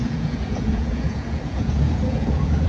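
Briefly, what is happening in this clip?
Car engine and road rumble heard from inside the cabin while driving slowly in town traffic.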